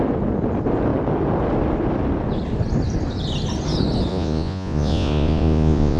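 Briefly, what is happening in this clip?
An indoor rental go-kart driven at racing speed, heard from a camera mounted on the kart: steady, loud motor and chassis-vibration noise, with brief higher-pitched hissing a few times.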